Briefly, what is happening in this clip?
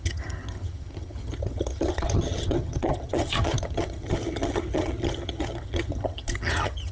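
A person eating chocolate whipped cream off a knife: chewing and mouth smacks, many short clicks.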